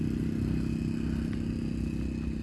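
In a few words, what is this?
engine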